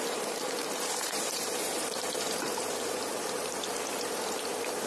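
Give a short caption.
Batter-coated pakoras deep-frying in hot oil, a steady sizzle of bubbling oil.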